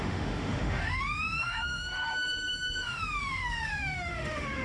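Ghost train scare effect: a siren that winds up about a second in, holds a high steady note, then slowly winds down. Under it runs the steady rumble of the ride car on its track.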